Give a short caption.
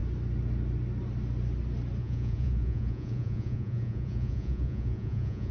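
Steady low hum and rumble inside a JNR-era 455/413 series electric train car, with a few faint clicks.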